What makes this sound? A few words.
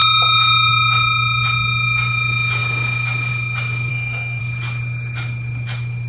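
singing bowl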